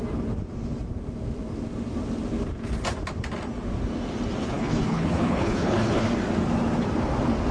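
Street tram running along its track: a steady low rumble of wheels and motor, with three or four sharp clicks about three seconds in, getting louder in the second half.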